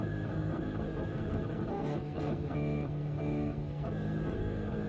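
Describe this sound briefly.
Prusa-clone 3D printer printing a small PLA test cube.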